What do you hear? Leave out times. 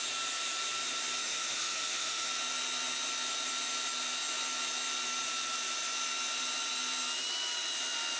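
Hougen HMD130 right-angle magnetic drill running an annular cutter up through a steel beam, drilling upside down: a steady high motor-and-gear whine over the cutting noise.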